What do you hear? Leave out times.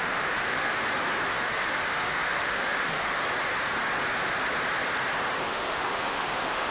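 F/A-18 fighter jet engines running loudly on a carrier flight deck, with a faint high whine in the first part.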